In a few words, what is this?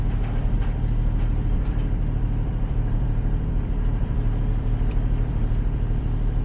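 vehicle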